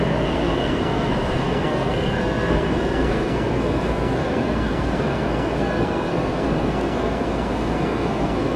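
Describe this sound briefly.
Washington Metro 3000-series railcar running through a tunnel and slowing into a station.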